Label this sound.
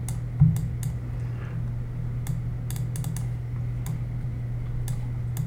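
computer clicks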